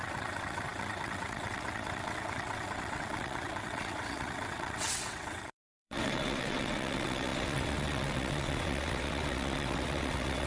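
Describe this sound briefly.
The diesel engine of a 2002 Mercedes-Benz Actros 3340 truck tractor idling steadily.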